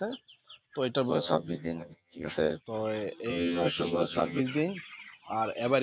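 A flock of broiler chickens about 25 days old, clucking and calling in a poultry shed, with high chirping from many birds around the middle.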